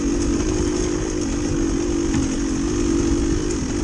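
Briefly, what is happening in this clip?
Dirt bike engine under way, revving up and easing off again and again as the throttle is worked along the trail, with several brief drops in revs.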